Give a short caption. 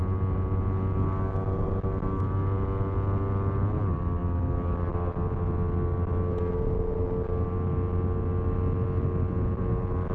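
Motorcycle engine droning at a steady road speed, heard from the bike itself.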